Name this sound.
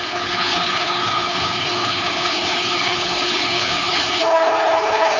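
train horn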